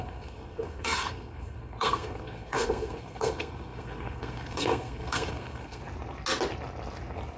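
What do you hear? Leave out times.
A metal spatula scraping and knocking against a wok as pieces of pork in sauce are stirred.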